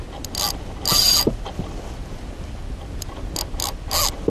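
Spinning reel clicking and ratcheting in short, uneven bursts under the load of a freshly hooked fish pulling on the bent rod.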